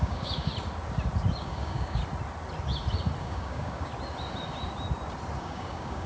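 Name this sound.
bird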